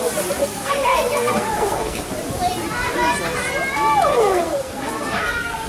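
Overlapping voices of children and other people talking and calling out, with no one voice clear.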